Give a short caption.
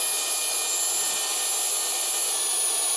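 Small homemade jet engine running steadily on a test stand: a loud, even rushing noise with a high whine whose pitch shifts slightly a few times.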